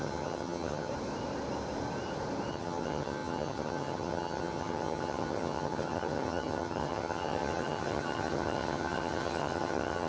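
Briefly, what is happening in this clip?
Distant 2TE116 diesel locomotive approaching with a freight train: a steady, even rumble that grows slowly louder.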